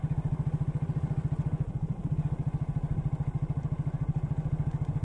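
Small motorcycle engine running steadily under way, a rapid, even putter of firing pulses.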